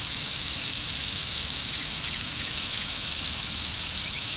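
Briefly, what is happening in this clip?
Meat and sliced onion, carrot and tomato sizzling in sunflower oil in a frying pan over a campfire, a steady frying hiss.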